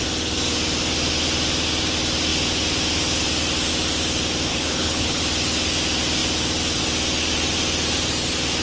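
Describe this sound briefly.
Compressed-air paint spray gun hissing as it sprays paint, over a steady machine hum with several fixed low tones.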